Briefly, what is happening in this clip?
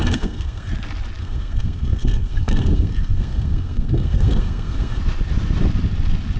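Mountain bike riding over a rough dirt and gravel trail, heard from a camera on the bike: a steady low rumble of wind and jolting on the microphone, with frequent sharp rattles and knocks as the bike hits bumps.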